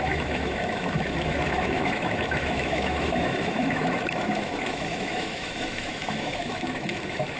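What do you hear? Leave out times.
Underwater ambience picked up through a waterproof action-camera housing: a steady, muffled rush of water, with low rumbles a few times.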